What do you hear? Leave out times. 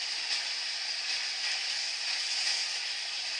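Water running steadily from a tap, used to wash sticky slime off hands.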